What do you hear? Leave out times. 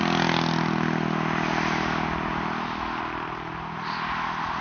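A motor vehicle going past on the road.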